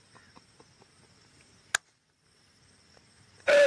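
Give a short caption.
A man laughing: after a quiet stretch broken by a single click, two loud high-pitched laughing cries.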